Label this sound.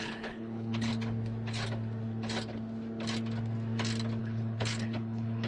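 ratchet wrench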